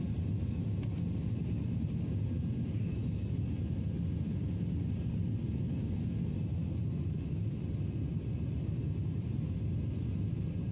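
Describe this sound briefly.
Airbus jetliner cabin noise during the climb after takeoff: the jet engines and the rushing air make a steady, loud, low roar, heard from a window seat over the wing.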